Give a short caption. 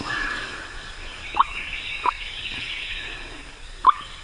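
Turkey yelping.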